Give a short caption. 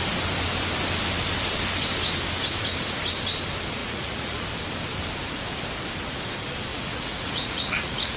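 Small birds chirping in several quick runs of short, high notes, over a steady background hiss.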